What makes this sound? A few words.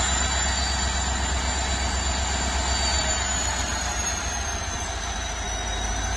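locomotive engine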